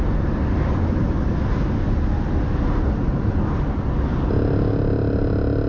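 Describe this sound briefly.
Mercedes-Benz Actros L truck on the move: steady engine and road noise.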